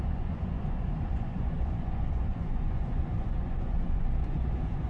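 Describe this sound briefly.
Steady low rumble inside the cab of a Ram pickup truck driving on a snow-covered road: engine and tyre noise.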